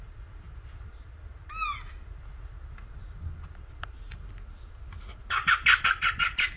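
A kitten mewing once, a short high call about one and a half seconds in. Near the end, a rapid rattling run of clicks, about seven a second, lasts about two seconds.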